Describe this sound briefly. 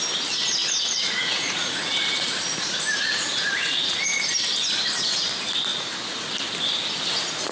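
Songbirds singing faintly in a forest.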